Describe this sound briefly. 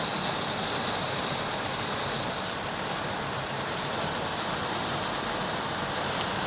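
Very heavy rain shower falling steadily, a dense even hiss.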